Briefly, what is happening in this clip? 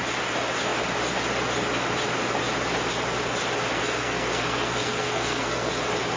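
Steady running noise of a passenger train hauled by the steam locomotive C58 239, heard at a coach window: the coach's wheels on the rails and rushing air.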